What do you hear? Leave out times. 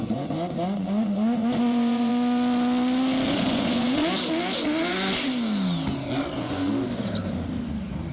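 Drag car engine idling with light blips.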